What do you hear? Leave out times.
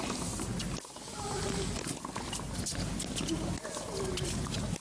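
Tennis rally.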